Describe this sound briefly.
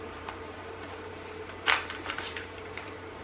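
Scattered clicks, taps and short rustles as the parts and packaging of an unboxed sprayer kit are handled.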